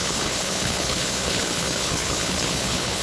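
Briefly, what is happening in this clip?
Loud, steady running of a power tool worked on a stuck common-rail diesel injector to free it, starting suddenly and holding an even level.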